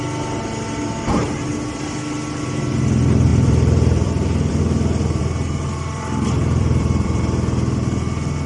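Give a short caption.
Hydraulic straw bagging baler running with a steady machine hum.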